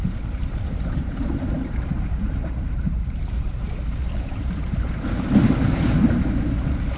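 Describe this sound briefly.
Wind rumbling on the microphone.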